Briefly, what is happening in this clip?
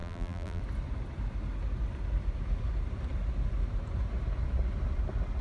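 Jeep driving over a gravel dirt trail, heard from inside the cabin: a steady low rumble of engine and tyres, rising slightly in loudness later on.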